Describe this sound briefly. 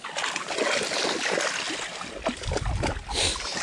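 Shallow creek water splashing and sloshing close by.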